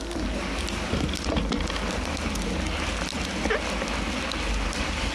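A bicycle's wide tyres rolling through snow, a steady hiss with scattered sharp clicks and knocks, the loudest about two seconds in. Low wind rumble on the microphone underneath.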